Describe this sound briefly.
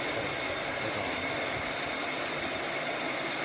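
A 60-spindle horizontal hydraulic drilling machine running on a steel scaffolding tube, a loud steady machine noise with a faint high whine.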